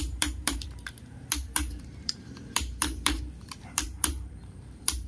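Quick, sharp hammer strikes in bursts of two to four, about four a second, with a dull thud under each burst, as ceramic tiles are chipped off a wall. The tiles come away easily because there is hardly any mortar behind them.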